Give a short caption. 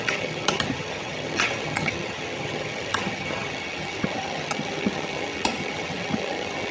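Metal spoon clinking against a bowl of rice porridge.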